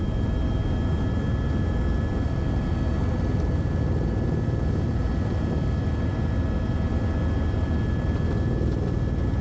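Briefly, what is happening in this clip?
Helicopter in flight heard on board: a steady, loud low rumble of the rotors and engine, with a few thin, unchanging high tones running over it.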